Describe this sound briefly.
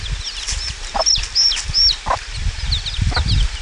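Week-old chicks peeping.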